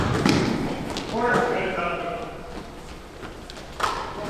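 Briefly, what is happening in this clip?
Basketball game sound in a gymnasium: a ball bouncing on the court with repeated thuds, and players' voices calling out over the play.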